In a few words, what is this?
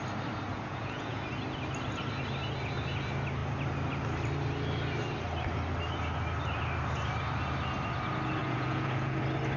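hum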